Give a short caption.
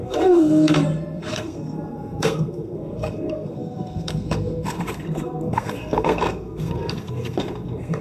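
Handling noise of a plastic handheld mini sewing machine and its box: scattered clicks and knocks as it is picked up, set down on a desk and the packaging is handled.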